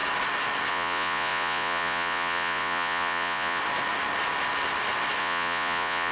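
Steady loud rushing noise with a few thin steady whining tones, as carried by the onboard audio of a Multiplex Easystar FPV model plane in flight: airflow and the electric motor, mixed with the hiss of the video link.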